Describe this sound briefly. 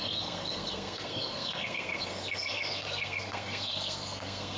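Many small birds chirping and twittering.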